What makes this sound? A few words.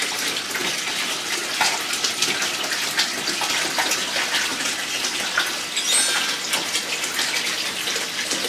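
bathtub tap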